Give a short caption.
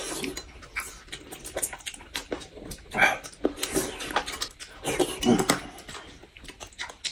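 Two people eating eggs in broth with spoons: repeated wet slurps and smacking chewing, coming in short irregular bursts, a few of them loud.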